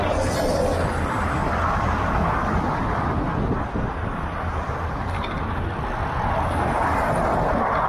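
Steady city traffic noise from a busy multi-lane avenue, recorded on a bicycle-mounted action camera while riding, swelling twice as vehicles pass.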